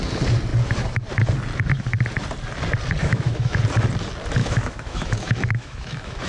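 Wind buffeting the action camera's microphone in a loud, uneven low rumble, with footsteps underfoot.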